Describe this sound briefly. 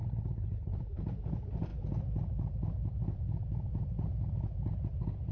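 Harley-Davidson V-twin motorcycle engine running as the bike is ridden slowly, with a rough, pulsing exhaust beat.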